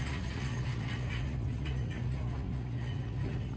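Steady low hum with faint background noise: the room tone of a store.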